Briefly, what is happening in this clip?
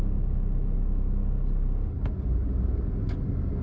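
Steady low rumble of a truck's engine and road noise, heard from inside the cab while driving.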